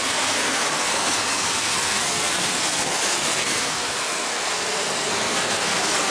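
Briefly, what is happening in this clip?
Sea waves surging and breaking over rocks.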